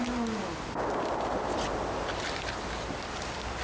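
A single sharp bang about a second in, its noise dying away over about a second, with faint scattered crackling throughout as a sheet of paper burns.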